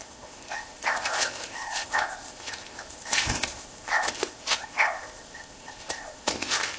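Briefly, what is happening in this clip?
Small Maltese dogs barking and whining in a run of about a dozen short, irregular calls, the first one drawn out.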